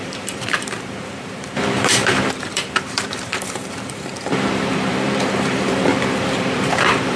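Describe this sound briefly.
Panels of glued plastic drinking straws being handled and set against each other on a glass tabletop: rustling and a series of light clicks and taps.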